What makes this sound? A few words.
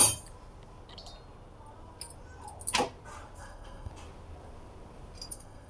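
cookware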